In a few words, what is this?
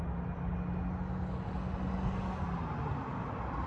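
car engine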